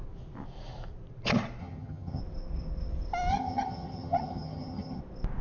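Italian greyhound whining in a few short, high, wavering cries about halfway through. A sudden sharp noise, the loudest sound here, comes about one and a half seconds in.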